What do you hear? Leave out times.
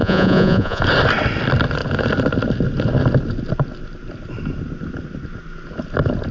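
Wind buffeting the microphone and small waves lapping against a paddleboard on open water, with gusty swells and a few short knocks and clicks from fishing tackle being handled.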